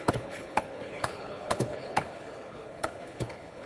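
Large knife chopping crosswise into a whole trevally and knocking on the wooden chopping block beneath, about nine sharp strokes at irregular intervals, some in quick pairs.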